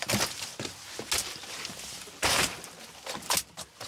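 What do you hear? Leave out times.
Dorado (mahi-mahi) being tossed one at a time onto crushed ice in an insulated fish bag.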